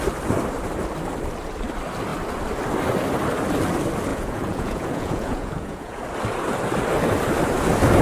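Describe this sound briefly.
Small sea waves washing and breaking against shoreline rocks.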